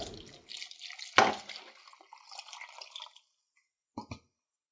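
Beef broth poured from a can into a plastic deli container, splashing and dripping, with a thud at the start and a sharp knock about one and a half seconds in.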